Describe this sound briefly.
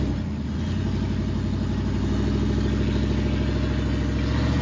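Toyota LandCruiser 80 Series off-road truck's engine running hard under throttle, its pitch stepping up and down as the throttle is worked.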